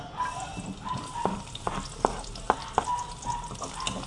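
Chopped garlic sizzling in hot oil in a wok, the sizzle starting about half a second in. A spatula taps and scrapes against the wok several times as the garlic is stirred.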